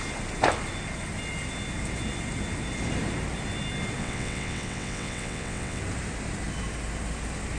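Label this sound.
laser cutter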